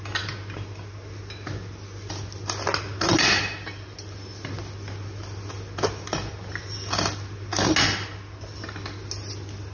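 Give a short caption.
Handle-less stock knife, its hooked end pivoting in an eyebolt on an anvil, chopping down through dry wood in about a dozen separate strokes, some in quick pairs, each a sharp knock with a clatter of metal.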